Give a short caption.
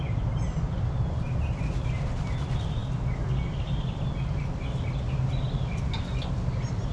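Small garden birds chirping over and over throughout, over a steady low hum.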